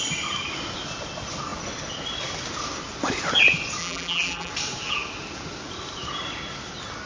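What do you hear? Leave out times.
Forest birds chirping and calling, many short whistled notes over a steady background hiss.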